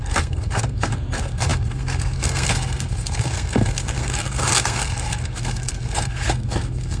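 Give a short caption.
Plastic packaging crinkling and rustling as it is cut and pulled open by hand with a small blade, with scattered sharp clicks and scrapes. A steady low hum runs underneath.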